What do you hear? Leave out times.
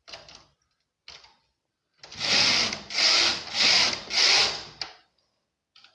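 Domestic knitting machine carriage pushed back and forth across the needle bed in quick sets of about four passes, three sets in all, each pass a loud rasping slide. Between the sets come light clicks of the transfer tool lifting the edge stitches onto the next needles to decrease one needle on each side.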